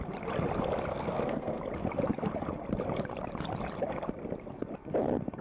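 Seawater gurgling and sloshing around a camera held just under the surface, full of crackling bubbles, heard through the submerged microphone. A louder splash comes about four and a half seconds in.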